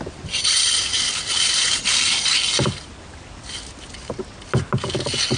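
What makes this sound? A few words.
aerosol spray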